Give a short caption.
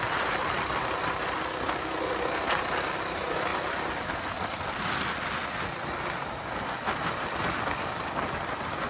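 Small single-cylinder engine of a Coleman BT200X mini bike running steadily under way, mixed with steady wind and road noise.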